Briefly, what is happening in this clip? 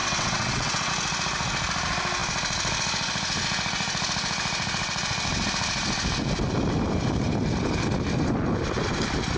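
Engine of a vintage Clifford Mk1 two-wheel walk-behind tractor with a J.A.P. engine, running steadily under load with a rapid, pulsing exhaust beat as it ploughs.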